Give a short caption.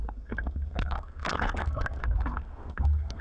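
Seawater splashing and sloshing around a surfboard as a surfer paddles through the surf.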